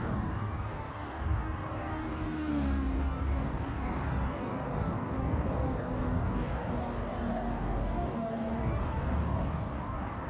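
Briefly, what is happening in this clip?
Motorway traffic passing close by at speed.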